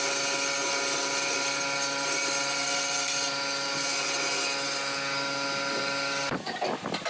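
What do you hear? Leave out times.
Band saw running steadily as its blade cuts through a cast block of blue epoxy resin and wood, a constant motor and blade tone with a cutting hiss.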